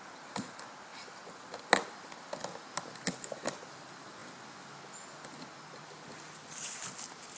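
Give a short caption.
Scattered light knocks and scrapes of a hollow plastic tub being nosed and pushed over dirt and dry leaves by an Australian cattle dog (blue heeler).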